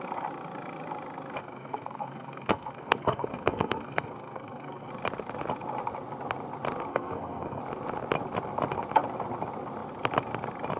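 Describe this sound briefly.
Riding noise picked up by a bicycle-mounted camera: a steady hum of rolling tyres and wind.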